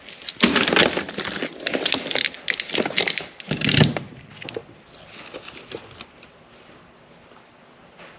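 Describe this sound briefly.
Handling noise on a workbench: cables and plastic being moved about, crinkling and rustling with small clicks and knocks, in irregular spells with short quiet gaps.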